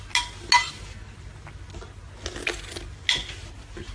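Metal spoon clinking against a ceramic bowl: two sharp ringing taps close together about half a second in, a few softer taps, then one more sharp clink a little past three seconds.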